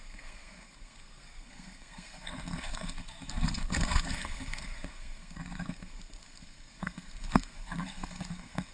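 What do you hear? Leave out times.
Skiing or snowboarding down packed snow: a steady scraping and swishing of edges over the snow, with wind rumbling on the helmet-mounted microphone.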